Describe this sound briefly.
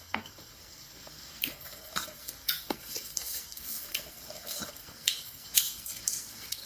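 Close-miked mouth sounds of eating steamed momo dumplings dipped in sauce: chewing with scattered wet clicks and lip smacks.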